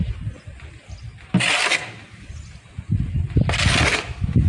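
Shovel scooping and tossing damp sawdust compost onto a heap: two scraping, hissing strokes about two seconds apart, with dull knocks between them.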